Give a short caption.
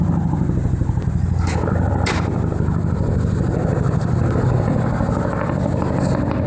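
Bell Huey-family helicopter, a two-blade main-rotor Bell 205/212 type, flying over on approach.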